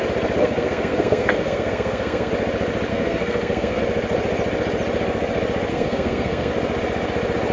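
Motorcycle engine running steadily while the bike rides along a dirt track, its exhaust pulses even and unbroken.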